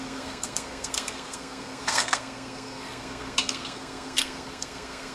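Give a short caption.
Metal tools and hardware being handled: scattered clinks and clanks, some ringing briefly.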